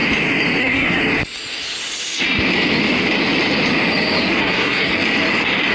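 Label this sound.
train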